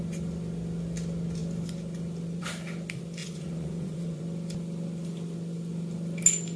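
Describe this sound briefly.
Scattered small metallic clicks and ticks, several with a brief high ring, as a threaded bidet fitting is handled and wrapped with Teflon tape, over a steady faint low hum.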